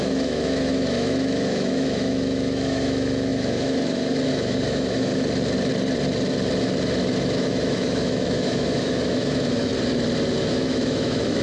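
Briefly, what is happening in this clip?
Engine of a small open boat running steadily while under way.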